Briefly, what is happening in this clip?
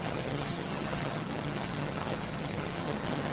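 Steady, even aircraft noise on an airport apron, from a parked Airbus A330 airliner.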